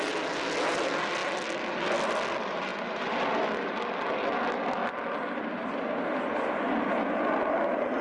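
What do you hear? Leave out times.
Concorde's four Olympus turbojet engines on approach: a continuous jet noise with a high whine that slowly falls in pitch.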